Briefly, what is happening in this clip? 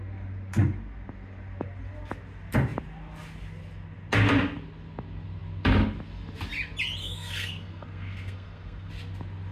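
Kitchen cupboard doors being opened and shut: several knocks and clunks.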